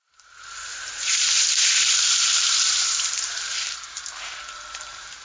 water sea spray E04
A hose spray nozzle spraying while passing the mic. Can be used as sweetener for sea spray hitting the deck of a ship.
hose, nozzle, sea-spray, ship, spray, water